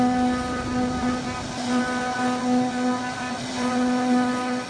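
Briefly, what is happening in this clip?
CNC wood-carving machine running.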